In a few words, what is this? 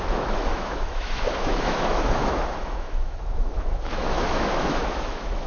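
ocean waves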